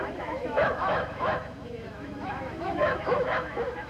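Dogs barking, mixed with voices.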